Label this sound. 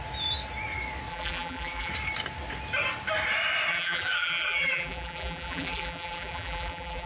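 rooster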